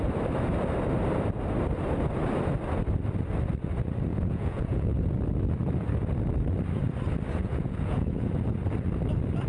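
Steady, loud rush of wind on the microphone with the hiss and rumble of ice skates on ice, while the skater is towed fast across the ice.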